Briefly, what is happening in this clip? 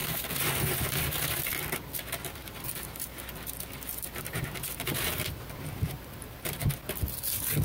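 Rapid, irregular clicking and clacking of small neodymium magnet balls snapping against one another as hands handle them, sped up and played in reverse.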